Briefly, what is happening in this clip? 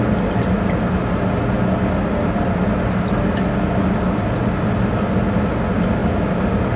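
Running reef aquarium equipment: a steady pump hum under water trickling, with scattered faint drips and ticks.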